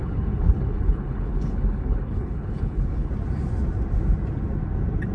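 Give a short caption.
Steady road and tyre noise heard inside the cabin of a Tesla electric car under way, a low rumble with no engine note, with a few faint clicks.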